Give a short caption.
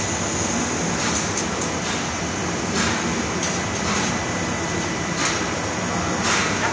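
Steady machinery din of a fabrication shop, broken by several short hissing bursts.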